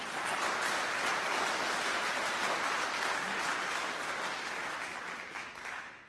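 An audience applauding: dense clapping that starts suddenly and fades away about five and a half seconds in.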